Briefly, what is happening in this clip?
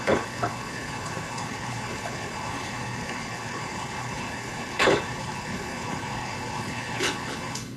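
KitchenAid stand mixer running at low speed, its paddle working oats into cookie dough.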